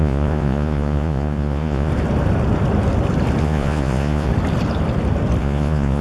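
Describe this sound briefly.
Passenger motor vessel passing at speed: a steady low rumble with the rush of water from its bow wave.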